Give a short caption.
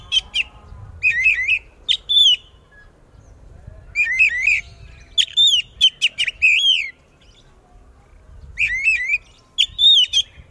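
Oriental magpie-robin (kacer) singing loudly in three bursts of sharp, quickly sweeping whistled notes, with short pauses between them.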